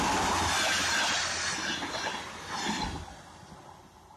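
DR1AM diesel multiple unit passing close at speed, its wheels running on the rails with a dense rushing noise. Loud at first, with a brief swell about three seconds in, then fading as it recedes.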